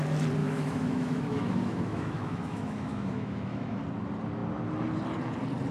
Madison International Speedway - ARCA Midwest Tour Practice
Practice for the Joe Shear Classic an ARCA Midwest Tour Super Late Model Race at Madison International Speedway. There were 29 cars which came out for practice in groups of 5-10
Wisconsin, United States, 1 May 2022